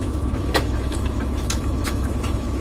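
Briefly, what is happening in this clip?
Mukbang eating sounds: wet chewing and slurping of saucy beef and octopus, with scattered clicks of chopsticks against a bowl and the grill pan, over a steady low hum.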